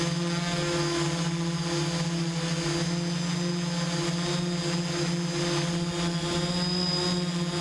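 Small multirotor drone's electric motors and propellers running steadily in flight, heard up close through the camera it carries: a loud, even buzzing hum whose pitch wavers slightly.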